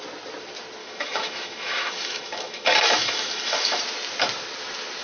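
Chickpea-flour omelette sizzling in hot oil in a nonstick frying pan. About two and a half seconds in, a spatula turns it over with a sharp knock and scrape against the pan, followed by a few lighter clicks, and the sizzle is louder afterwards.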